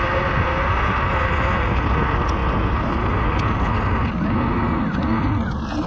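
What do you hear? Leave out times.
Kite buggy wheel rolling fast on asphalt.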